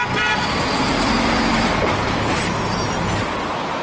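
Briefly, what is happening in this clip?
Heavy dump truck's diesel engine running amid street noise.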